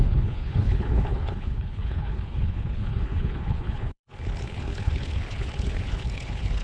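Wind buffeting the microphone of a camera carried on a gravel bike at riding speed, a steady low rush with a faint hum of tyres rolling. The sound cuts out completely for an instant about three and a half seconds in, then resumes the same.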